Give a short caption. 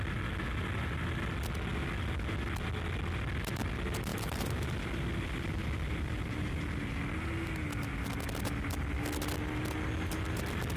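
Honda CBR250RR's parallel-twin engine pulling hard at speed in fourth gear.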